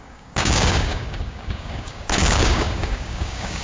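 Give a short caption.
Aerial firework shells bursting.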